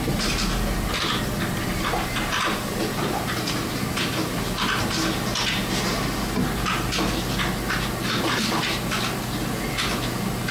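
Brush pen strokes on paper: short, irregular swishes, one or two a second, at an uneven pace.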